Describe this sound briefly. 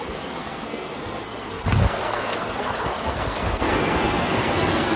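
Shallow mountain stream rushing and splashing over rocks.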